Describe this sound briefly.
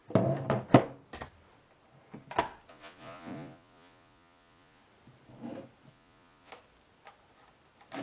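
Handling noise: a plastic Ryobi One+ battery pack being picked up and set down on a table, and multimeter test leads being handled. It gives scattered knocks, clicks and short rustles.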